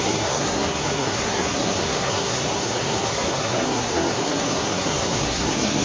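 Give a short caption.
Steady, loud rush of wind over the microphone of a Yamaha R15 V3 motorcycle ridden in sixth gear at about 90–106 km/h, with the bike's engine running under it.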